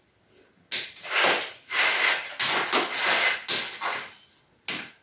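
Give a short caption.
Hand tool and hands removing the anchoring wire from a juniper bonsai's clay pot.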